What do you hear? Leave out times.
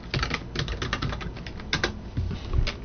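Computer keyboard typing: a scattered run of soft, sharp key clicks.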